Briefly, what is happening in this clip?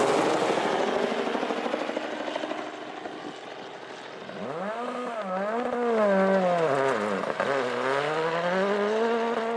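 Rally cars (Citroën C3 Rally2 and Renault Clio Rally5) driven at full speed on a gravel stage, engines revving hard and dropping through quick gear changes.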